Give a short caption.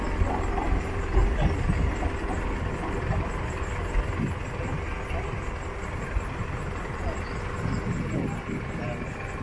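Class 158 diesel multiple unit approaching at low speed, its diesel engine running steadily, with wind rumbling on the microphone.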